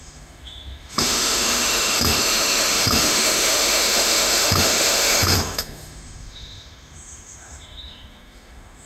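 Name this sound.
drill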